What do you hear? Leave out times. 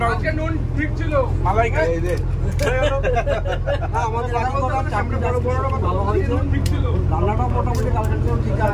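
Steady low drone of a river tourist boat's engine, running evenly under continuous conversation.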